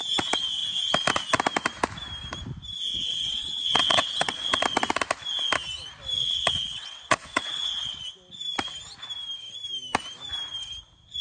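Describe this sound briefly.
Cutting Edge Silver Missile Base firework firing its 300 small whistling missiles in quick succession: a near-continuous string of high whistles, each missile ending in a sharp bang, with the bangs coming singly and in fast volleys.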